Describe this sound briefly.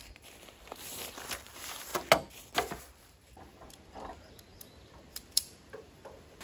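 Nylon tent fabric and its stuff sack rustling as a dome tent is unpacked on a wooden deck, with a few sharp clicks and knocks.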